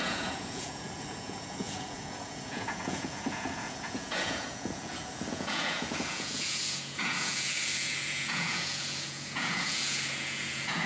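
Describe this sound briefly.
Steam locomotive working.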